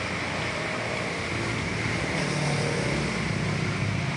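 Steady, loud rumble of the gas burner under a large aluminium pot of rice congee, growing a little louder about two seconds in.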